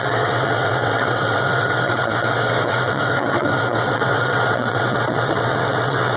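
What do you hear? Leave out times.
Steady low electrical mains hum with a faint high whine over it, broken by a few soft clicks and knocks.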